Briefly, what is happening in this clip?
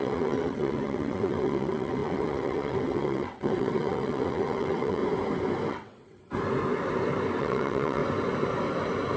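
Propane brazing torch with a large nozzle burning with a loud, steady rush while it heats a copper workpiece for hard brazing.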